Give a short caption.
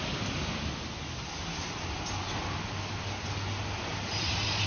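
Randen tram running slowly over rail points, with a steady low hum and rumble.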